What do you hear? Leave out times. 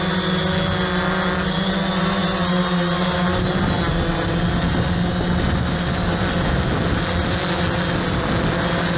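DJI Phantom quadcopter's motors and propellers whirring steadily, heard from the camera mounted on the drone itself, with a constant high whine over the hum.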